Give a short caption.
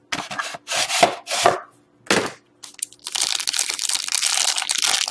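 A cardboard trading-card box being opened, with a few short scrapes and rubs of the lid and inner tray.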